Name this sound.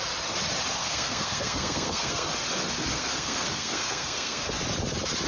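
pressure washer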